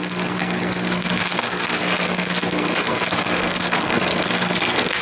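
Clear plastic packaging bag crinkling and rustling in irregular crackles as it is handled and pulled open by hand, over a steady low hum.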